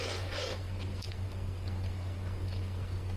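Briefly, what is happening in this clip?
Close-miked chewing, lip smacks and small mouth clicks of biryani rice being eaten by hand.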